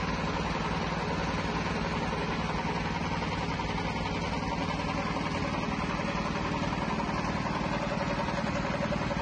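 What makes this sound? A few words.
pellet mill engine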